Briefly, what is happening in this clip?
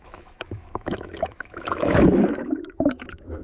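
Water sloshing and splashing around a small fishing boat, with scattered sharp knocks and thuds.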